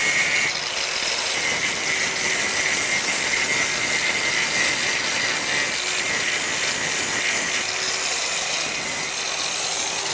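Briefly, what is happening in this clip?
Handheld electric angle grinder running continuously and grinding down the flux-core weld beads and slag on a welded steel sculpture: a steady motor whine under a harsh grinding rasp that rises and falls as the disc bites the metal.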